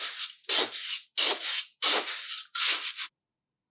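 A small plastic scoop digging and scraping through clumping sand, five short scrapes about two thirds of a second apart, then it stops near the end.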